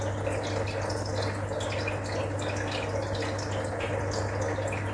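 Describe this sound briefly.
An aquarium's internal filter running: a faint, steady trickle and drip of water with a constant low hum.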